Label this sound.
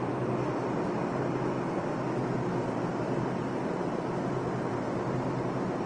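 noise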